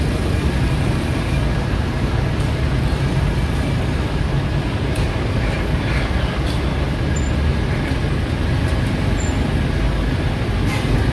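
Steady low rumble of a vehicle's engine and road noise while riding along a city street.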